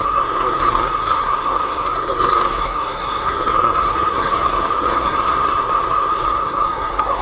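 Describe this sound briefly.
Sears Roper mini bike's small engine running steadily as the bike rides along, holding an even pitch, with wind rumble on the microphone beneath it.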